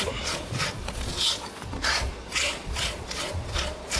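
Chef's knife blade scraping salted garlic across a cutting board in repeated strokes, about two a second, mashing the garlic into a purée.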